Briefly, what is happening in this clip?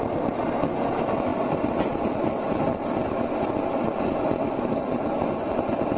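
Steady, even running noise of an engine or similar machine.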